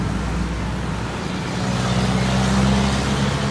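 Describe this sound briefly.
Steady road traffic noise from a busy multi-lane street below: many car and motorbike engines running and tyres on the road.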